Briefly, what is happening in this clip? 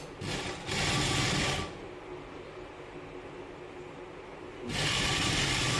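Sewing machine stitching in two runs.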